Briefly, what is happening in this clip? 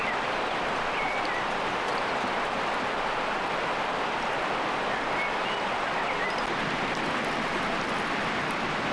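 Small creek flowing steadily, a continuous rushing of water, with a few faint short bird chirps over it.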